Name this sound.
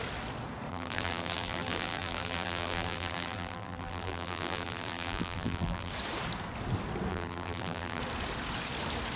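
waves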